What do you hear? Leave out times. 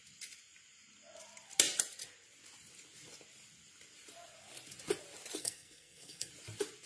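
Rustling and crinkling of a disposable diaper being fitted and fastened.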